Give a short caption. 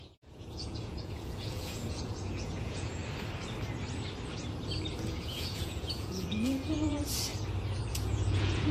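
Outdoor ambience: small birds chirping on and off over a steady low rumble.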